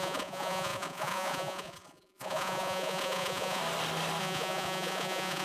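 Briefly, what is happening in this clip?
Countertop jug blender puréeing cooked vegetables and water into soup.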